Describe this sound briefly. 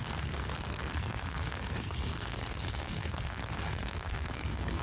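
Steady rain falling.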